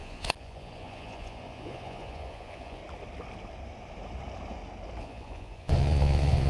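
Small waves lapping at the shore, with a low rumble of wind on the microphone and a single sharp click about half a second in. Near the end the sound cuts abruptly to a loud engine running close by.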